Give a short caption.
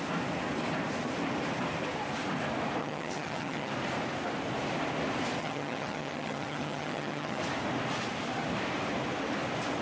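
18-litre square tinplate can body line running: steady, loud machine clatter and hum from the can-forming machines and conveyors, with a few faint sharp clicks.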